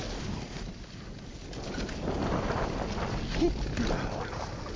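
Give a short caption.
Wind buffeting the microphone over the rumble and rattle of mountain-bike tyres rolling fast down a dry, leaf-covered dirt trail.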